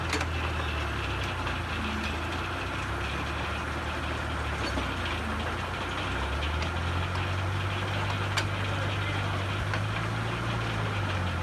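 Engine powering an antique sawmill, running steadily at a low even pitch that rises slightly about halfway through. A couple of sharp knocks come over it, one near the start and one about eight and a half seconds in.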